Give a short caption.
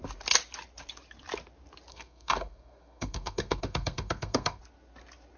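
Soft pink slime being stretched and pressed by hand, giving scattered sticky clicks and pops.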